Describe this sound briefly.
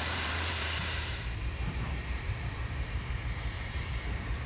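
K-class steam locomotive standing in steam.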